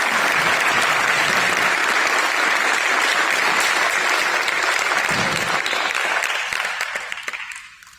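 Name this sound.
applause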